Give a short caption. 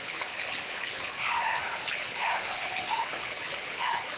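Steady rain hissing down on roofs and floodwater.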